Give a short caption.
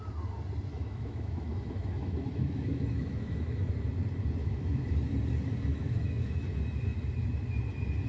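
Regional passenger train of single-deck coaches running along the platform track.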